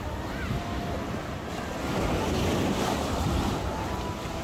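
Small waves of the sea washing up and back over a sandy beach, with wind buffeting the microphone; the surf swells louder about two seconds in.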